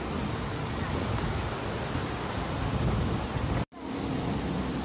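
Steady rushing noise of floodwater flowing across a street. The sound drops out for an instant about four seconds in.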